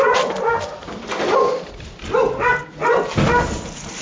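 A dog tied to a post barking, several short barks in a row.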